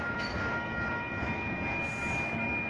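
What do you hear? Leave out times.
Freight cars of a Union Pacific manifest train rolling steadily past a grade crossing, wheels clattering on the rails.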